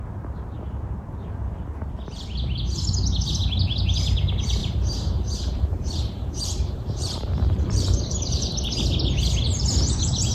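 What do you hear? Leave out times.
A bird calling.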